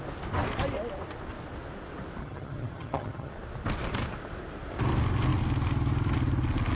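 A vehicle driving over a rough, rocky dirt track, its engine running under knocks and rattles from the uneven surface. About five seconds in, the engine becomes much louder and steadier, with a low, even pulsing.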